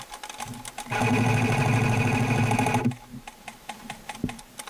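Electric airsoft rifle firing a full-auto burst of about two seconds, a fast mechanical buzz of shots starting about half a second in. Fainter ticks come before it and a single sharp click near the end.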